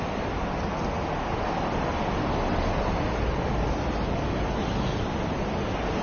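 Steady outdoor background noise with a low, even rush, like wind on the microphone, and no distinct events.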